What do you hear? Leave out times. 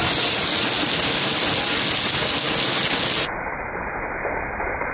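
Heavy rain pouring down steadily and splashing onto a flooded backyard patio.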